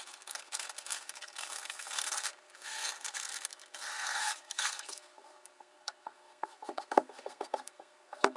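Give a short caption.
A sharpening stone rubbed by hand in fast, even strokes, making a rasping scrape.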